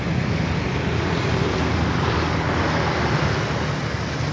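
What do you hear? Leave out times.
Steady outdoor background noise.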